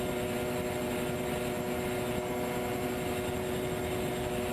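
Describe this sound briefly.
The twin electric motors and propellers of a TwinStar RC model plane running steadily in flight, heard from the onboard camera as a steady multi-tone hum over rushing air.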